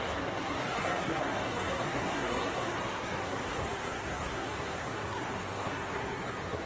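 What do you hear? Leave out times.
Ocean surf breaking and washing on a beach, heard as a steady rushing noise, with wind buffeting the microphone.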